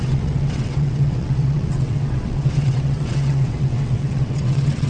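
Steady low hum of a garment factory floor, its sewing machines and other machinery running, with a few short hissing sounds over it.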